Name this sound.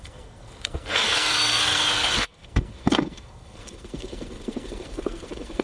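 cordless drill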